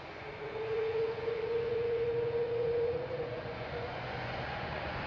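Airbus A330 jet engines running at high thrust as the airliner rolls down the runway. A steady rush carries a clear whine that appears about half a second in and rises in pitch.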